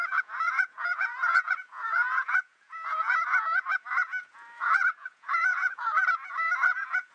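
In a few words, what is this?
goose call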